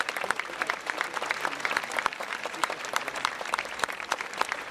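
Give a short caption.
Audience applauding.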